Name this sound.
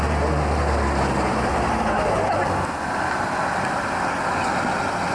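car engine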